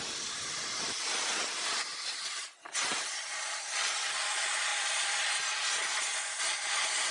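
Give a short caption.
Compressed-air blow gun hissing in long blasts through the heater duct.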